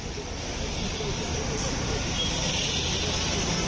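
Street ambience: a continuous traffic rumble with indistinct voices in the background, growing a little louder about a second in.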